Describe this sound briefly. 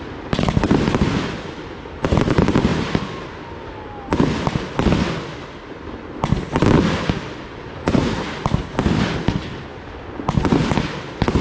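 Fireworks display.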